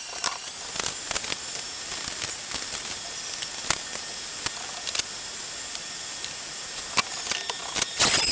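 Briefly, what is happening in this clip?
Cordless drill driving drywall screws into gypsum board.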